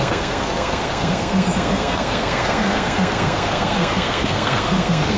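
Dawn lakeside ambience: a steady hum of distant road traffic, with the faint muffled burble of a radio voice and scattered small calls from birds on the water.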